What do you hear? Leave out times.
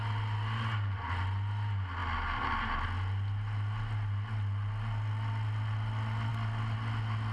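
Short-course off-road kart's engine idling steadily, heard close up from inside the cockpit.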